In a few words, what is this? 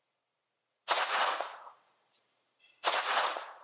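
pistol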